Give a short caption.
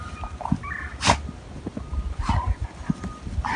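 German Shepherd dogs playing in snow.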